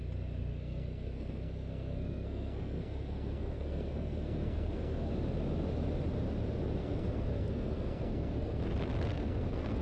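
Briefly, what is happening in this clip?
2011 Polaris Sportsman 850 Touring ATV's engine running steadily under way, with tyre and road noise from a dirt track.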